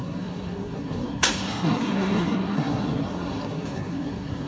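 A 100L vacuum homogenizer mixer running with a steady low mechanical drone, and one sharp click about one and a half seconds in.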